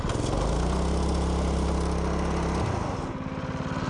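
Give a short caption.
Small gasoline engine of a mini bike running under way, with wind noise on the microphone.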